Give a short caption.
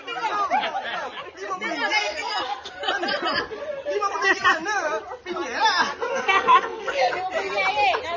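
Several people talking over one another in a group, a steady mix of overlapping voices.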